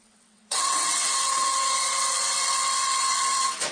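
Electric hydraulic pump motor of an ATV snowplow running with a steady high whine. It starts just under a second in and cuts off suddenly near the end, as the plow is raised or lowered.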